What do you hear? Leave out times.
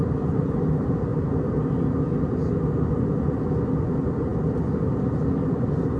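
Steady cabin roar inside an Airbus A319-100 on approach: engine and airflow noise, deep and even, with no distinct events.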